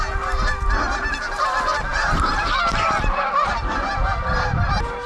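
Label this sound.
snow goose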